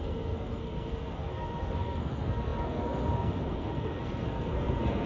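Boeing 787 Dreamliner's twin GEnx turbofans at takeoff thrust as the jet lifts off and climbs. A steady jet roar that slowly grows louder, with a thin steady whine above it.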